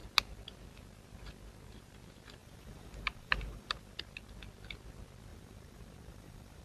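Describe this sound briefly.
Sparse clicks and crackles of stiff folded paper being pinched and shaped by hand into an origami boat.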